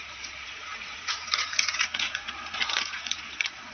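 Mussel shells clicking and rattling against one another and the steel pan as they sauté, over a faint steady sizzle. The clicks are scattered and cluster about a second in and again near three seconds.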